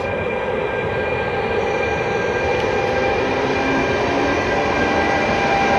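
FS E464 electric locomotive hauling Vivalto double-deck coaches past, with a steady electric whine of several held tones over the rumble of wheels on rail, growing slowly louder.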